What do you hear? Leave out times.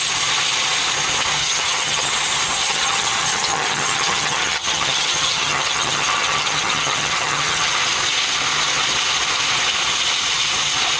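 Steady high rushing noise of a train running at speed, heard from inside the driving cab, with no clear rhythm.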